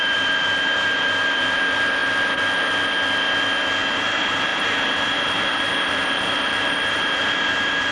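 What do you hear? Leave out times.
Aircraft engine running steadily, heard from inside the cabin: a high, steady whine over an even rushing noise.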